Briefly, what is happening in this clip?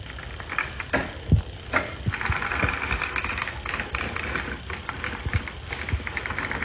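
Irregular small metallic clicks and ticks from the needles and latches of a vintage Auto-Knitter circular sock knitting machine being worked by hand, stitch by stitch.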